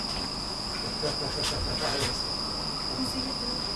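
Subway station ambience: a steady high-pitched electrical whine over a low rumble, with a few faint clicks about two seconds in.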